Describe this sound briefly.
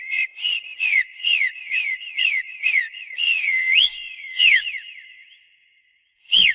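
Whistling in a rapid series of short, high chirps, some sliding up and some sliding down in pitch.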